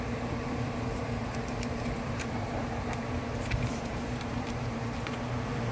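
Steady low mechanical hum of the SUV running, heard inside the cabin, with a few light clicks and taps of plastic and paper being handled at the open glove box.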